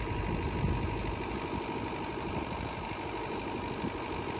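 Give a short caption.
New Holland tractor engine running steadily as it drives a 14-inch tubewell pump through its PTO, with a heavy jet of water gushing from the pump's delivery pipe.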